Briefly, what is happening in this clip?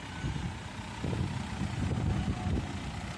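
Diesel engine of a mobile hydraulic crane running steadily as it holds and moves a suspended load.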